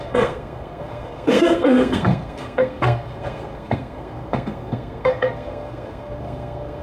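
Several short coughs from a person in a small room: a loud cluster about a second in, then a few softer single ones.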